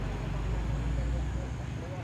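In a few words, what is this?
vehicle engine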